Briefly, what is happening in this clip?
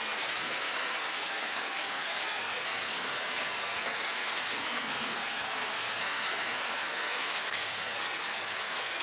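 Steady rain falling on leaves, with two short claps of thunder.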